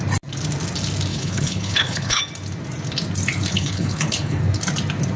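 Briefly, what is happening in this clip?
A steady low hum.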